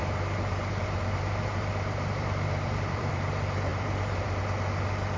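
A vehicle engine idling steadily with a constant low hum, cutting off abruptly near the end.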